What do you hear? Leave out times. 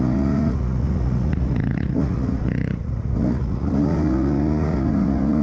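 Enduro motorcycle engine under way off-road, its pitch rising and falling as the rider works the throttle and gears, with a few brief drops when the throttle is closed.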